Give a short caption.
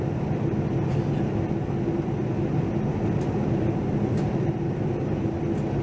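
Steady cabin noise of a Boeing 787-9 in cruise, heard inside the cabin: the Rolls-Royce Trent 1000 engines and rushing airflow make an even drone with a steady low tone, and a few faint clicks now and then.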